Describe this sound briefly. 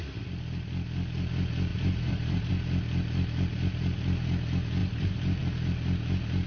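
Suzuki GSX-R1000 inline-four running through a Yoshimura carbon slip-on muffler.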